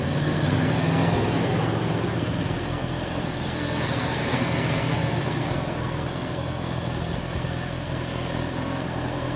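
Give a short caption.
2021 Honda CBR650R's inline-four engine running steadily at low revs.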